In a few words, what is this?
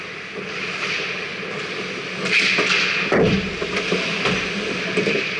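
ice hockey play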